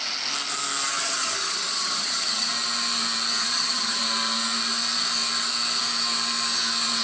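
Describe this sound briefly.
Angle grinder with an abrasive cut-off disc cutting through the steel shell of a refrigerator compressor. A steady high whine over gritty cutting noise, its tone changing briefly several times as the disc's grip on the metal varies.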